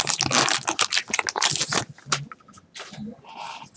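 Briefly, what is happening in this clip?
Trading-card pack wrapper crinkling and tearing as the pack is ripped open.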